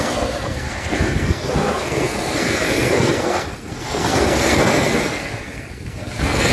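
Small wind-driven waves breaking and washing on a lake shore in uneven surges that swell and ebb, with wind rumbling on the microphone.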